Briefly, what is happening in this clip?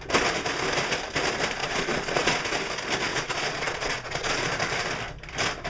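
Plant-based (PLA) SunChips compostable chip bag being handled, giving a dense, crackly crinkling full of sharp clicks.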